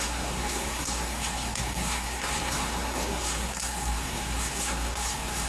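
Trading cards being flipped through by hand: a few faint, scattered clicks as the card edges snap against the stack, otherwise near silence.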